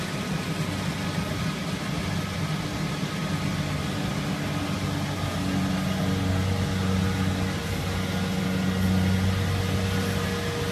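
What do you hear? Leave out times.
Kubota crawler combine harvester's diesel engine running hard.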